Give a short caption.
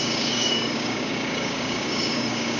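A stone cabochon on a dop stick being ground against the 600-grit diamond wheel of a lapidary cabbing machine. The motor hums steadily, and a high grinding whine comes and goes as the stone is worked across the wheel.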